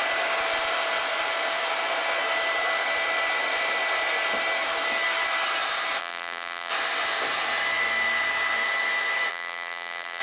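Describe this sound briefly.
Handheld hair dryer running continuously at a constant setting: a steady rush of blown air with a thin, steady whine on top.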